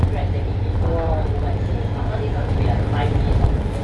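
Steady low rumble of a MAN A95 double-decker bus on the move, heard from inside on the upper deck, with people's voices talking over it now and then.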